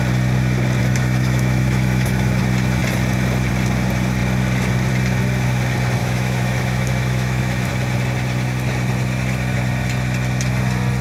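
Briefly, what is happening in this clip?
Kubota BX subcompact tractor's three-cylinder diesel engine running steadily while driving a rear PTO rotary tiller through loose soil.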